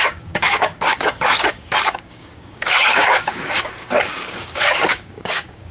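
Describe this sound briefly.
Metal spoon scraping around a bowl while stirring glue, food colouring and baking soda into a paste.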